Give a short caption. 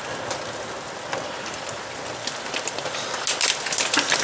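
Rain and hail pelting a house window, heard from inside as a steady hiss.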